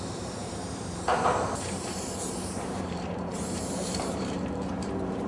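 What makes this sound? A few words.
spray can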